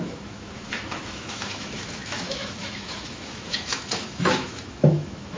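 A hand rustling through the leafy plants of a planted terrarium, giving scattered soft rustles and small crackles, a few of them close together about four seconds in.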